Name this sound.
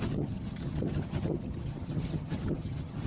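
handling noise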